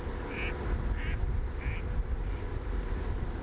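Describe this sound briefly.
Outdoor ambience dominated by a low rumble of wind on the microphone.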